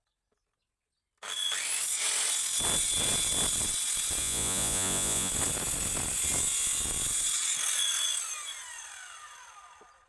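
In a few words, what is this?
circular saw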